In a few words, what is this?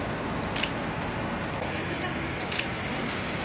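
hummingbird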